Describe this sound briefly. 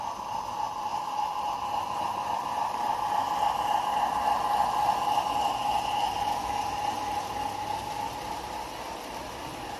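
Garden-railway model train passing on a raised wooden track: a steady whine from the locomotive's running gear over the noise of the wheels on the rails.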